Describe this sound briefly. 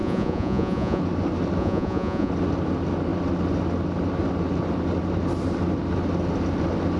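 Diesel engines of two Romanian CFR Class 60 (Electroputere LDE2100 / 060-DA) diesel-electric locomotives running with a steady deep hum as the pair pull slowly into the station.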